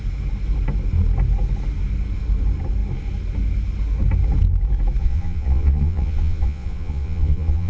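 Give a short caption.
Outboard motor running steadily as the boat trolls, with water rushing in the wake and a heavy, uneven low rumble of wind on the microphone.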